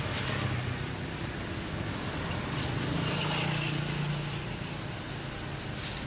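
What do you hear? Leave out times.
Road traffic passing.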